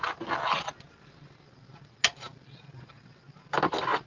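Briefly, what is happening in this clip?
Irregular knocks, taps and clatter of a bent bamboo cage frame and metal tools being handled on a sheet-metal bench top.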